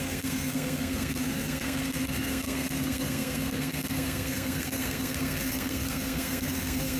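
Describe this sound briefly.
CO2-shielded flux-cored arc welding on a root pass: the arc crackles and sizzles steadily without a break, over a steady low hum.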